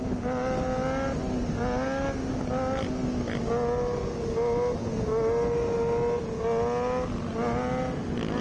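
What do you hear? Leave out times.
Motorcycle engines running at riding speed, the pitch wavering up and down with throttle changes over a steady rushing noise.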